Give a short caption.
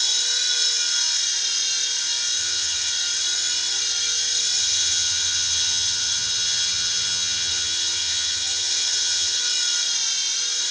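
Small toy RC helicopter in flight.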